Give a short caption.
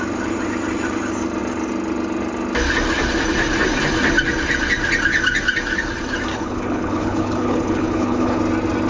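A hammer strikes a centre punch on steel box section, three pairs of sharp metallic taps.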